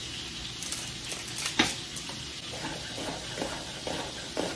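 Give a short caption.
Chicken livers sizzling in butter in a frying pan, a steady hiss, with scattered knocks of a knife on a cutting board as an onion is cut.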